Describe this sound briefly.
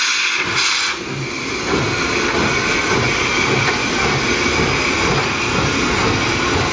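ČSD 434.2 steam locomotive hissing steam, with a steady tone in the hiss.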